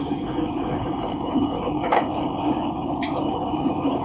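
Steady airliner cabin noise, an even rushing hum, with two brief clicks about halfway through and again a second later.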